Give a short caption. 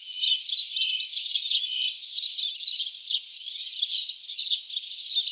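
Wild birds chirping and calling around a seed feeder: a steady scatter of short, high chirps, thin and faint.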